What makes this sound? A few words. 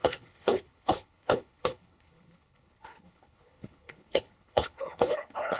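rooster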